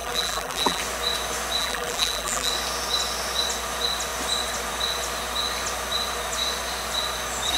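Forest ambience: a high chirp repeating evenly about twice a second, typical of a calling insect, with a few scattered higher chirps over a faint low hum.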